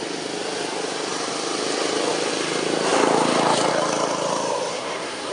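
Engine noise of a passing motor, swelling to its loudest about three seconds in and then fading, with a sharp click at the very start.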